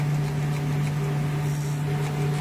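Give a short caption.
Electric motor of a gold bangle-cutting machine running with a steady low hum.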